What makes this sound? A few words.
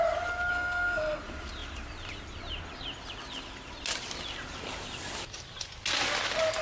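rooster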